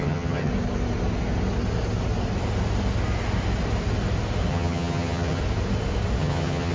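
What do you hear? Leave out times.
Steady rushing outdoor noise with a deep low rumble, even throughout, with no distinct events.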